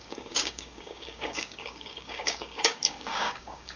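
Close-miked chewing of a mouthful of spaghetti in meat sauce: soft wet mouth sounds broken by several sharp smacks and clicks.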